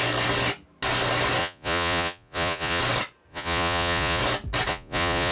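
High-voltage arc from a microwave oven transformer's roughly 2,700-volt secondary burning into a raw beef steak: a loud, harsh buzz over a steady low hum. It cuts out briefly and restarts about five times, with an unbroken stretch near the end.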